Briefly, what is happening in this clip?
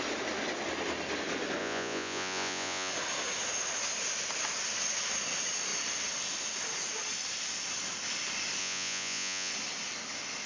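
Norfolk Southern freight train's covered hopper cars rolling past close by, their wheels clattering over the rail joints.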